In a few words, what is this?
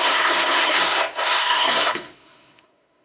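cordless drill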